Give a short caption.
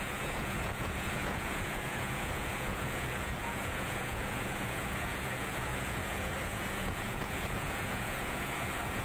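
Diesel tractor engines running hard at racing speed, a steady unbroken drone, with heavy wind noise on the microphone.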